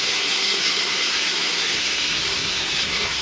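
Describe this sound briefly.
Horizontal band sawmill running steadily, its band blade sawing through a large log: an even, unbroken machine noise with a hiss.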